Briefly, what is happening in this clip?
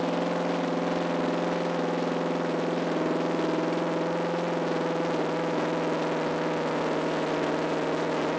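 Monster truck's engine running loudly and steadily under the passengers on board.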